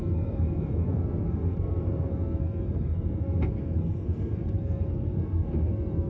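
Airbus A320neo cabin noise during the climb after takeoff, heard from a window seat over the wing: the steady rumble of its Pratt & Whitney geared turbofan engines with a steady hum above it. A single faint click about three and a half seconds in.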